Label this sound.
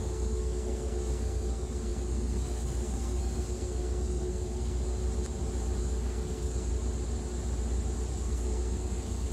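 engine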